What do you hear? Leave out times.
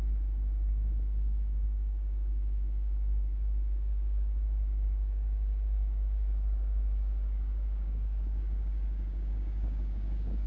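2022 Chevrolet Corvette's 6.2-litre LT2 V8 idling, a low, even rumble that holds steady throughout.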